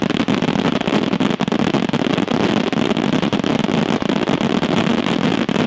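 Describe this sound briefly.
Aerial fireworks display: a dense barrage of shells bursting and crackling.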